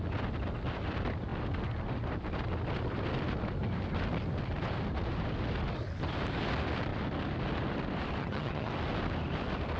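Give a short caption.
Strong wind buffeting the microphone of a camera on a moving vehicle, over a steady low road-and-engine rumble.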